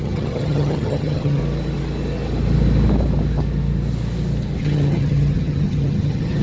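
Boat's engine running steadily under way, a low drone with the rush of wind and sea over it, getting louder about two and a half seconds in.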